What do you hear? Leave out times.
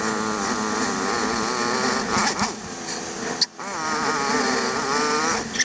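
BMW F800GS parallel-twin motorcycle engine running under varying throttle as the bike rides over beach sand, its pitch constantly rising and falling, sped up to double speed.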